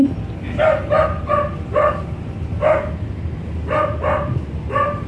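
Puppy yapping: about nine short, high-pitched barks in uneven bursts, with one sharper, louder sound just after the start.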